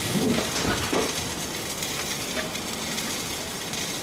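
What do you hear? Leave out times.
Grouper steaks sizzling on the grate of an indoor smokeless grill.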